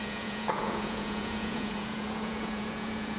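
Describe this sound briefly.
Water heater tank two-piece assembly machine running: a steady machine hum over general factory noise, with a scattering of short, sharp clanks and knocks.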